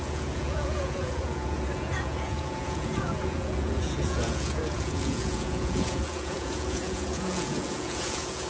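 A small open passenger boat's motor running steadily under way, a constant low hum with a faint steady whine, over the rush of rough river water.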